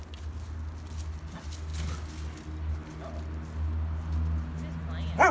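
A dog gives a single short, high yip near the end, the loudest sound here, over a steady low rumble on the microphone.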